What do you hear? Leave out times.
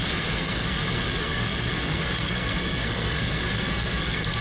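A steady mechanical hum, even in level.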